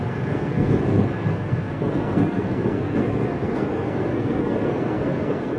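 Steady rumble and hiss of a moving vehicle heard from inside, with a faint steady high tone running through it.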